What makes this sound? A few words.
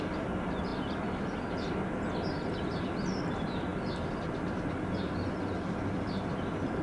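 freight train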